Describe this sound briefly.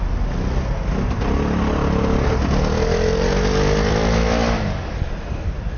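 Road traffic heard from a bicycle, with wind rumble on the microphone.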